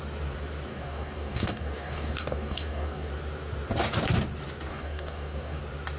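Small everyday items being handled and slipped into jeans pockets: scattered clicks and cloth rustles, the loudest cluster about three and a half seconds in, over a steady low hum.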